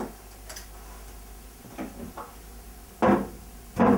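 A few faint clicks, then two short, louder knocks less than a second apart near the end: handling or movement at a wooden hi-fi cabinet.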